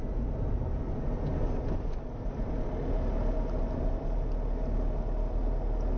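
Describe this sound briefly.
Steady road and engine noise heard from inside a Mahindra XUV500 cruising on the highway.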